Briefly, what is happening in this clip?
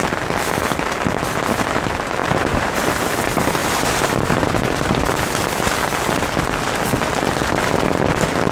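Rain pattering on a tent's fabric and clear plastic window, heard from inside the tent as a dense patter of individual drops.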